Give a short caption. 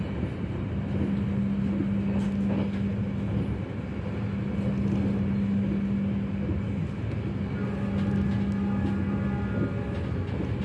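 Passenger train running at speed, heard from inside the carriage.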